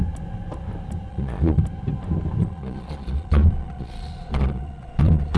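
Irregular thumps and knocks on the body of a pickup truck, heard from inside its covered bed, about one a second, with steady droning tones underneath.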